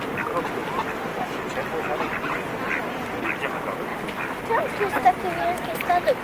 Nowa Huta Bay, Kraków, Poland - (882) Ducks and kids
An attempt to record a group of ducks. As usual, they've become shy while in front of a microphone.
Recorded with Olympus LS-P4.